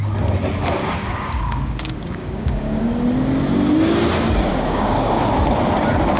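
A car driving past on the street, its engine rising in pitch as it speeds up about three seconds in, with road and tyre noise building as it draws close.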